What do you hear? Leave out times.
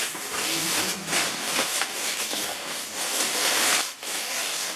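Lightweight polyamide jacket with a foil-like lining rustling and crinkling as it is crumpled and stuffed into its own pocket: a steady crinkly rustle full of small crackles.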